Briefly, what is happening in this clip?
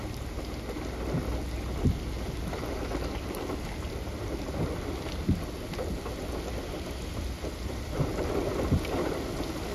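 Heavy rain in a thunderstorm, with individual drops ticking sharply on a surface.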